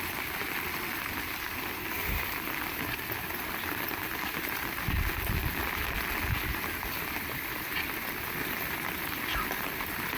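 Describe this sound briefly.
Heavy rain falling, a steady hiss thick with the crackling patter of individual drops.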